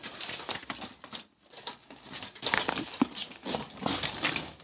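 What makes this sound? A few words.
aluminium foil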